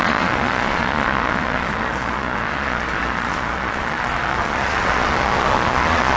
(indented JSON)
{
  "title": "Limerick City, Co. Limerick, Ireland - Walking along Condell Road",
  "date": "2014-07-18 14:35:00",
  "description": "heavy road traffic. walking on the raised footpath between the road and River Shannon. Interesting to note the difference in amplitude envelopes between vehicles approach from front or back. Faint seagulls on the left.",
  "latitude": "52.66",
  "longitude": "-8.65",
  "timezone": "Europe/Dublin"
}